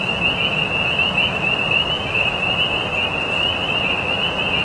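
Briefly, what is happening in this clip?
An insect trilling continuously, a high, evenly pulsing trill, over a faint background hiss.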